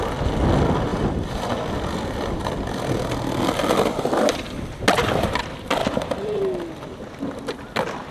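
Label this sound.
skateboard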